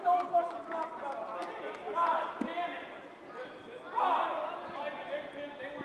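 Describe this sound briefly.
Players' voices shouting and calling out across an open field.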